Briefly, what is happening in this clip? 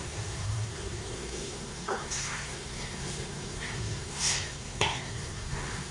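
Gulab jamun balls deep-frying in oil in an aluminium kadhai, with a steady faint sizzle.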